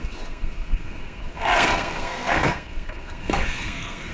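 The motorised disc tray of an IDE CD burner sliding out slowly, with a few sharp clicks as the tray and drive are handled.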